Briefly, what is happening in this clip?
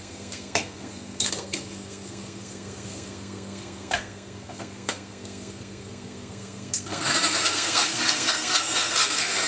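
A steady low hum with a few light clicks.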